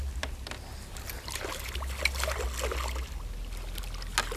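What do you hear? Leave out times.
Hooked smallmouth bass splashing and thrashing at the water's surface beside a kayak, over a steady low rumble.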